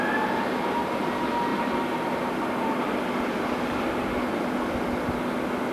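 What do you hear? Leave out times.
Heavy diesel machinery running steadily: a continuous engine drone under a dense mechanical rush.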